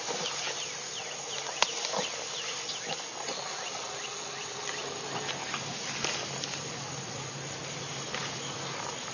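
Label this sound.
insects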